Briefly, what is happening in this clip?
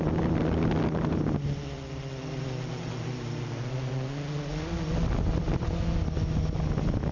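Blade 350 QX quadcopter's electric motors and propellers humming as heard from its onboard camera, the pitch dipping and rising with throttle changes.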